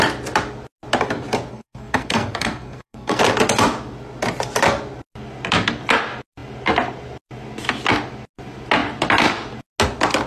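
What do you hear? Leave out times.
Plastic skincare bottles and jars set down one after another into clear acrylic drawer organizers.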